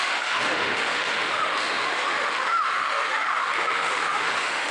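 Ice hockey play in a rink: skates scraping on the ice and sticks knocking, with a knock about half a second in and a drawn-out shout near three seconds in.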